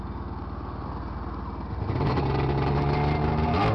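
Rotax two-stroke engine of a 1997 Sea-Doo GS jet ski idling with a fast, even putter. About two seconds in, it gets louder and fuller.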